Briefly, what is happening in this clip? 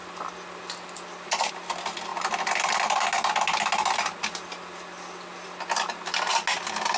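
Small screws being turned in with a hand screwdriver through the metal base plate of a coffee maker. Bursts of clicking and scraping alternate with short pauses and the rattle of screws and parts being handled.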